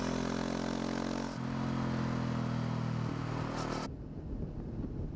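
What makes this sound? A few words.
motorcycle engine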